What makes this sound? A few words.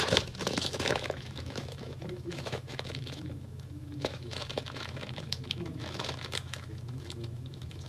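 packaging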